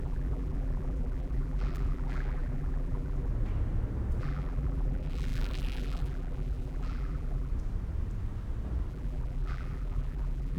Punto Franco Nord, house, Trieste, Italy - metal stairs
walking the stairs on the ground floor of abandoned house number 25 in old harbor of Trieste, drops and winds through endless crevices